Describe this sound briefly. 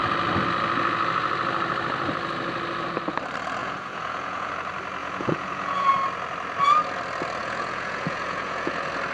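Ursus C-360 tractor's four-cylinder diesel engine running steadily while pulling a soil implement through a field.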